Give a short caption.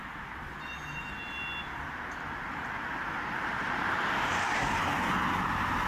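Road traffic: a car passing along the street.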